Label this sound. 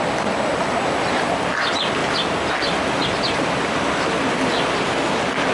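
bird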